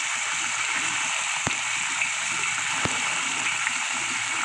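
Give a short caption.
Pieces of white tofu going into hot oil in a wok.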